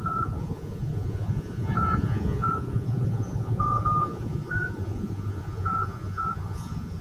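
Phone keypad dialing tones as a number is typed in: about ten short beeps at an uneven pace, some in quick pairs.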